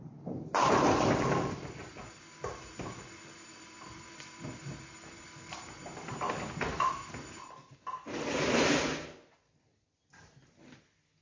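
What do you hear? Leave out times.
Nine-pin bowling throw.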